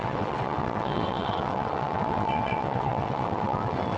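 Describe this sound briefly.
Motorcycle engine running at low speed in slow, crowded traffic, a steady low pulsing.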